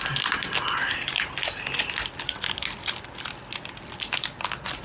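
Foil wrapper of a Pokémon Hidden Fates booster pack being torn open by hand, crinkling with many sharp little crackles that are busiest in the first few seconds and thin out towards the end.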